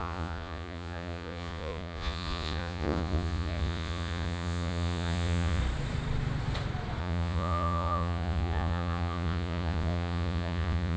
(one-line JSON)
{"title": "Market St., Yangmei Dist., Taoyuan City - Through the market", "date": "2017-01-18 12:28:00", "description": "walking in the Street, Through the market, Traffic sound", "latitude": "24.91", "longitude": "121.14", "altitude": "175", "timezone": "Asia/Taipei"}